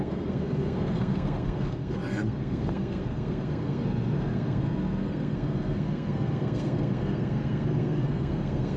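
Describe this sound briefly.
Steady road and engine noise of a moving car, heard inside the cabin as a constant low rumble.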